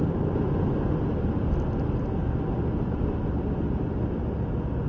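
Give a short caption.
Steady engine and tyre noise of a car driving at cruising speed, heard from inside the cabin through the windscreen-mounted dashcam.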